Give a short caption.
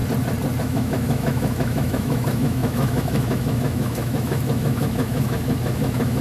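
Top-loading washing machine running with water in the tub: a steady, even motor hum that does not change.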